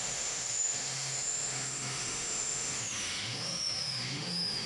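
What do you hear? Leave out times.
Modified-class pulling tractor's engine at full power, dragging the weight sled down the track, with a high steady whine over the engine note.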